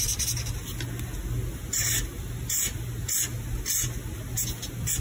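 Felt-tip marker scratching faintly across paper in about six short colouring strokes, the strokes starting about two seconds in.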